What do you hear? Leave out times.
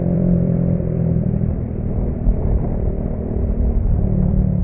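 Motorcycle engine running under way.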